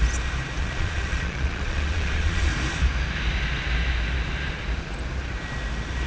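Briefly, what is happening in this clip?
Steady wind rush and low buffeting on the GoPro's microphone from the airflow of an unpowered tandem paraglider in flight.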